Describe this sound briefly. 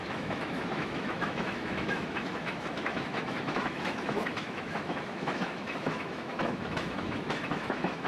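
Passenger train behind 0-8-0 steam tank locomotive 5485 running, heard from a carriage window: a steady rumble with constant wheel clicks over the rail joints.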